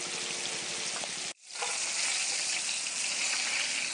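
Squid deep-frying in hot oil in a wok, the oil sizzling steadily. The sound cuts out for a moment about one and a half seconds in, then the sizzling resumes.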